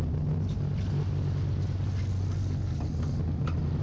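Sportfishing boat's engine running, a loud steady low rumble.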